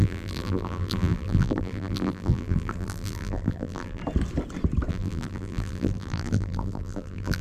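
Irregular knocks, bumps and rubbing from movement aboard a fishing kayak, over a low rumble of wind and water.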